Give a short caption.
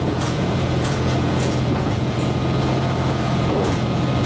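Diesel railcar running steadily, its engine a constant low drone, with scattered clicks from the wheels over the rails.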